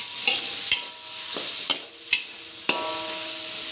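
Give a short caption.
Tomatoes and sliced shallots sizzling in hot oil in a wok while a metal spatula stirs and scrapes them, the scrapes now and then ringing off the pan.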